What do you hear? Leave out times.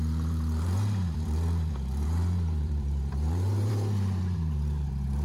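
Lifted Jeep Cherokee XJ's engine revving up and down over and over as it crawls up a rock ledge.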